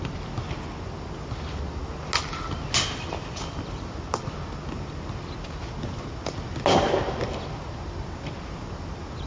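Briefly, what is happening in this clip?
Softball bat hitting fastpitch softballs in batting practice.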